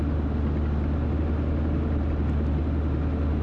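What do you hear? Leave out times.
Diesel engine of a piece of heavy earthmoving equipment running steadily at work.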